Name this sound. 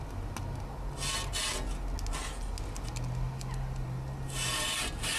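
pizza peel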